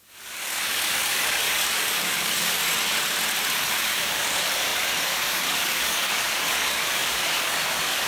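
H0 model trains running on a layout: a steady hiss of wheels on the track with motor noise. It fades in about half a second in.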